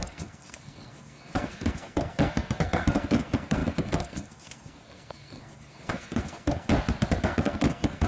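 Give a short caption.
An air blower pumping into a giant clear plastic walking ball through a hose runs with a steady whine.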